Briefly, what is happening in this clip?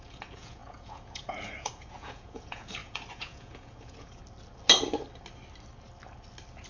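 Cutlery clinking and scraping on dishes: chopsticks, a table knife and a spoon tapping plates and a stone bowl. Scattered light clicks.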